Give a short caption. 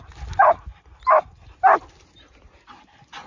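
Dogs barking.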